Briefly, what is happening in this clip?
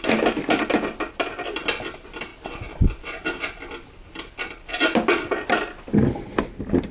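An old hard brake line being pulled out of a car's chassis, scraping and clinking against the frame and its retaining clips in irregular knocks and rattles.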